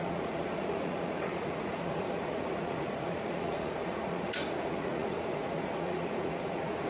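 Steady low room hum with one sharp, brief click about four and a half seconds in.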